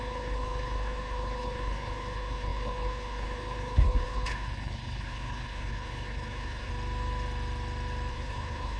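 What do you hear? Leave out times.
Homemade hydraulic log splitter driven by a Honda GX690 V-twin engine, running steadily with a constant whine, while firewood rounds crack and split under the wedge several times. Each split comes as a sharp crack over the steady engine and pump sound.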